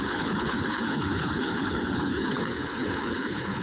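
Muddy floodwater rushing, a steady noise of flowing water.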